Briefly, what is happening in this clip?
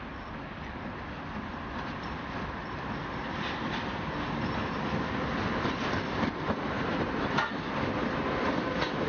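Freight train of hopper wagons rolling past, its wheels clicking over the rail joints.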